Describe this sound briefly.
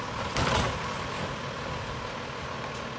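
Autocar refuse truck with a Heil Multitask side-loader body at work: the engine runs steadily under sharp knocks as carts are handled.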